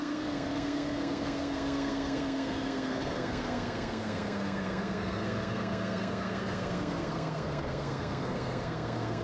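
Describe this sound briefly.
1979 Scorpion Whip TKX snowmobile's two-stroke Cuyuna engine running under way.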